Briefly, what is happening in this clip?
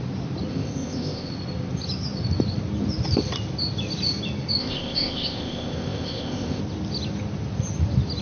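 A small songbird sings in repeated runs of quick, high chirps over a steady low outdoor background rumble. A few short sharp clicks sound along the way.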